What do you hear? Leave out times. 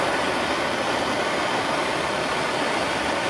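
Soldering torch flame hissing steadily while heating a copper pipe joint.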